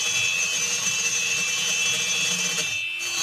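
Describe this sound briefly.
A high-speed straight handpiece grinding the ports of a chainsaw cylinder with a burr, while a vacuum runs alongside to pull away the chips.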